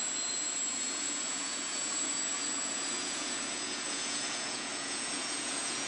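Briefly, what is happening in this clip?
Helicopter turbine engine spooling up: a whine rising steadily in pitch over a steady high hiss and tone.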